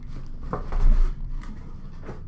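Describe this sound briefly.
Cardboard hockey-card boxes and foil packs being handled and opened.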